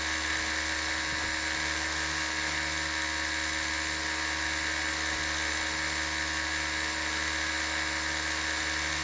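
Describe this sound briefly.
Small RC helicopter in flight: its motor and rotor give a steady, many-toned whine, heard close up from a camera carried on the helicopter itself.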